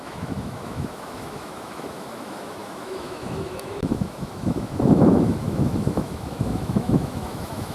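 Wind blowing on the microphone in uneven gusts, the strongest about five seconds in.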